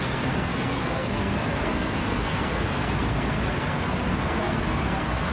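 Steady outdoor background noise: an even hiss with a low rumble, like wind and distant traffic, with no distinct events.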